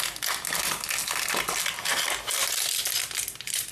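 Clear plastic accessory packet crinkling and crackling as it is handled and pulled out of a small cardboard box, an irregular run of sharp crackles.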